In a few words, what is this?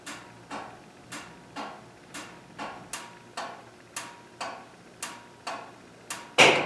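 turn signal flasher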